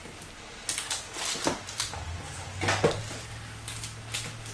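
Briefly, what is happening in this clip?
Foil trading-card pack crinkling and ticking as it is pulled out of its cardboard box and handled, with a few sharper clicks.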